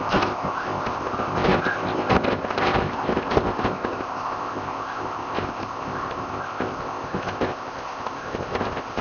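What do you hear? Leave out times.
Steady wind rush over the microphone of a camera riding on a road bike at race speed, with scattered small clicks and knocks.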